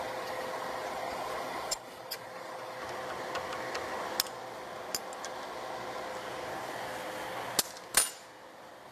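Light metallic clicks and clinks as a spanner works the nut off a shock absorber shaft and the parts are handled, over a steady hum. The hum stops about seven seconds in, and a few sharper clicks follow.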